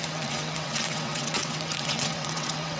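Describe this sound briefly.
Clear plastic cookie bags crinkling and crackling in small irregular bursts as chocolate cookies are bagged and closed by hand, over a steady low hum.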